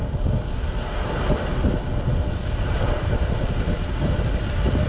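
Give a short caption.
Steady wind rushing and buffeting over the microphone of a camera riding along on a bicycle, with a constant low rumble underneath.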